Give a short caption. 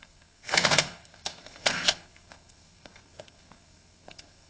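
Corded desk telephone being handled and dialed: scattered sharp clicks and clacks in short, irregular clusters over a steady low hum.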